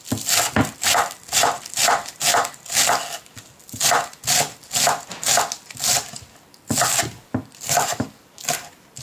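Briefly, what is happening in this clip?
Kitchen knife chopping Korean green onions finely on a wooden cutting board.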